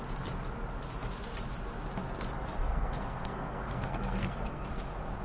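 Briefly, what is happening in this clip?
Siberian chipmunk moving about its wire cage on a wooden perch: quick, irregular light clicks and scratches that come in small clusters.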